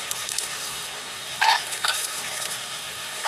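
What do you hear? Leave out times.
Hard plastic parts of a large transforming robot figure clicking and knocking as its legs are folded and tucked away.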